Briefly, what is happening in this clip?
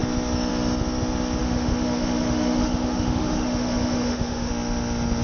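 Yamaha Bruin 350 ATV's single-cylinder four-stroke engine running under way at a steady pace.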